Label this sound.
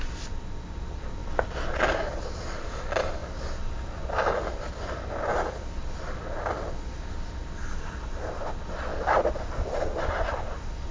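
magazine page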